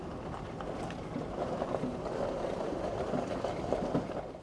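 Car driving slowly on a gravel road: a steady rumble of tyres and body, with many small crunches and pops of gravel under the tyres.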